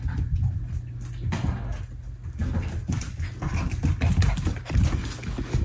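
Two F1b goldendoodle puppies playing rough: irregular scuffling, paw taps and claw clicks on a tile floor, with a few heavier thumps as they tumble, strongest near the end.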